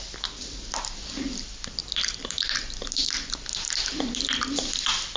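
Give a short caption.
Close-miked ASMR mouth sounds.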